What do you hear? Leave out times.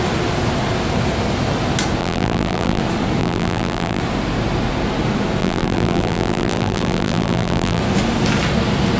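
Steady low hum of a running mechanical blower.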